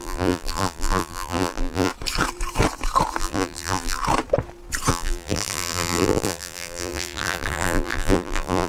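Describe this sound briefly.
Foam ice being bitten and chewed: a dense, continuous run of crisp crunches.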